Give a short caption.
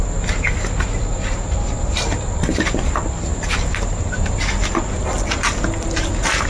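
Footsteps on dry ground and fallen leaves, heard as irregular soft crunches and clicks, over a faint steady high-pitched tone and low rumble.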